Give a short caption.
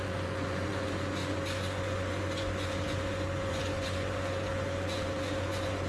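Steady electric hum with a constant mid-pitched whine, typical of a TGV high-speed train's traction and cooling equipment, over a noise bed with scattered faint clicks.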